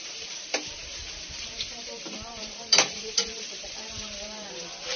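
Pork belly sizzling steadily on an electric grill, with a few sharp clicks, the loudest about three seconds in.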